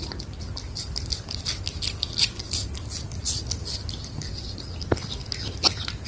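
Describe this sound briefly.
Domestic cat licking a paste treat from a squeezed sachet.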